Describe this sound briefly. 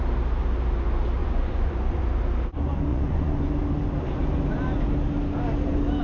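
Metro train at an underground platform.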